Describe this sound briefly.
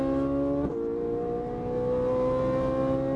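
Ferrari 458 Italia's V8 engine accelerating hard, heard from inside the cabin.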